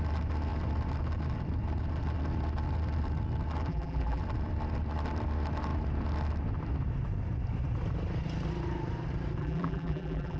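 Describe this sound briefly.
A vehicle's engine running steadily while driving at road speed, with tyre and wind noise.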